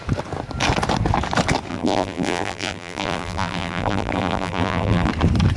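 Footsteps of two people crunching and scraping over icy, snow-dusted pavement, an irregular run of steps with one sharper crunch about five seconds in.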